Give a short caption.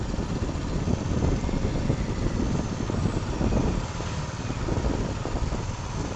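A motor vehicle engine running steadily.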